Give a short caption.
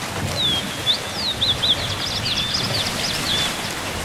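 Birdsong.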